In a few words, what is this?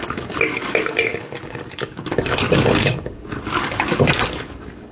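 frozen berries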